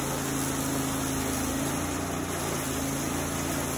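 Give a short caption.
Portable band sawmill running steadily as its saw head travels along a log, cutting it.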